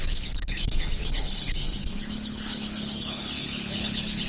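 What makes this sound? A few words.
lovebird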